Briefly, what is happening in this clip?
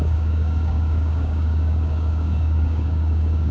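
Boat diesel engine running steadily, a loud, even low drone with a few faint steady higher tones over it.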